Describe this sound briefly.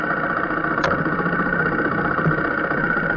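Rieju Marathon Pro supermoto engine idling steadily.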